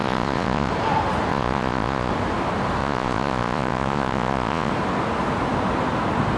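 Steady outdoor background rumble of distant road traffic, with no distinct sounds standing out.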